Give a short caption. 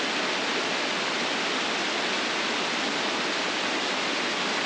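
Small waterfall on a creek.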